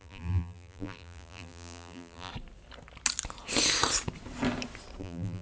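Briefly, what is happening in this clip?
Close-miked chewing of a boiled egg from egg curry: a soft bite.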